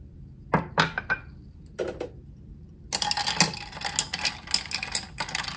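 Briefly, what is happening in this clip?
Kitchen handling sounds: glassware and ice cubes clinking.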